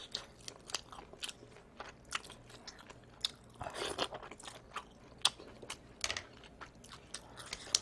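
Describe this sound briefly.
Close-miked eating sounds: chewing and biting seafood (mussels and squid).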